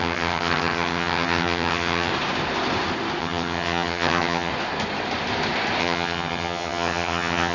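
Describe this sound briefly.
Hornby AcHO CC 7121 HO-scale model locomotive running on layout track hauling its coaches: a steady whirr of the motor and wheels, with quick clicking over the rail joints.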